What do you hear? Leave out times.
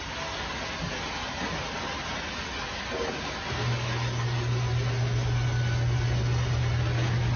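Large sawmill band saw running and cutting lengthwise through a log, a steady rushing saw noise.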